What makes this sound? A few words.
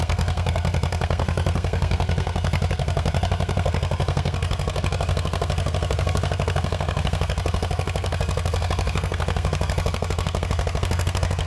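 tractor engine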